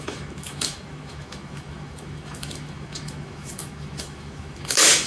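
Plastic packaging being picked and pulled at by hand, with faint rustles and small ticks, then a short, sharp rip about four and a half seconds in as it tears open.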